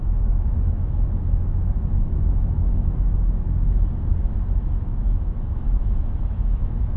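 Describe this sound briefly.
Interior noise of a BMW 730d cruising at motorway speed: a steady rumble of tyres on the road mixed with the drone of its 3.0-litre straight-six diesel, heard from inside the cabin.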